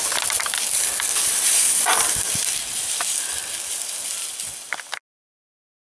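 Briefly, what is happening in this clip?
Outdoor ambience with a high, steady insect trill, a low hum and scattered clicks.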